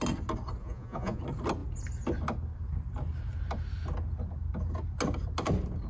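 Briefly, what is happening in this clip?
Irregular clicks, taps and light scrapes of hand work on an electrical box and its mud ring, fitting parts and handling wires, over a low steady hum.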